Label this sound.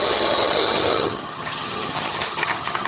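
breathing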